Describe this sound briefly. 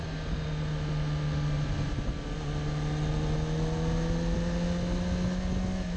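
Sport motorcycle engine running at varying revs through a series of bends, over steady wind rush.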